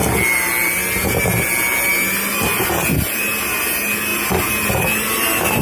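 Electric hand mixer running steadily, its beaters working flour into stiff cookie dough in a stainless steel bowl, with irregular knocks and clicks as the beaters hit the bowl.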